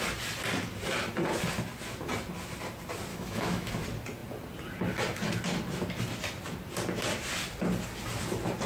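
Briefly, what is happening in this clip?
Utility knife cutting through a stiff foam sheet on a cutting mat: a string of short, irregular cutting strokes and clicks.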